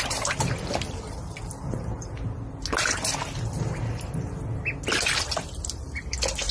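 A duckling splashing in a small plastic basin of water, the water sloshing in several irregular spells.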